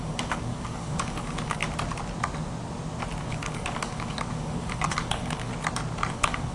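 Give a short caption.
Typing on a computer keyboard: quick, irregular runs of keystrokes, over a steady low hum.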